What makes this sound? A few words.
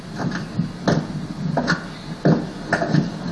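clicks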